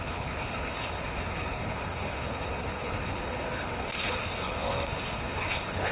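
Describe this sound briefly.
A golf club striking the ball off the tee.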